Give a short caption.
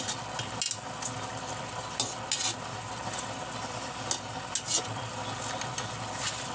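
Chicken pieces sizzling in a large aluminium wok as a metal spatula stirs them, with scattered clinks and scrapes of the spatula on the pan; the chicken is cooking down in its own released juices. A steady low hum runs underneath.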